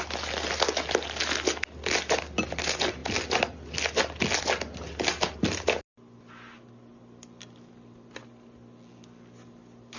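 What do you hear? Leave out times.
Green slime being kneaded and squeezed by hand, giving dense, continuous crackling and crinkling.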